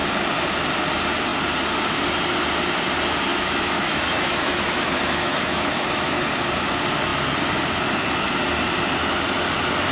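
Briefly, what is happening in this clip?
SRT Sprinter diesel multiple unit running at the station platform and pulling away.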